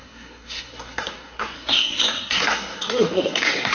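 Table tennis rally: the celluloid ball clicks sharply off the paddles and the table, starting about a second in and repeating roughly every half second. A short vocal shout comes near the end.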